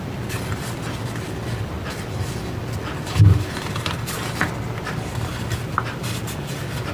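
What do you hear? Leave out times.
Sheet of origami paper rustling and crackling as hands fold and crease it, with scattered sharp little clicks.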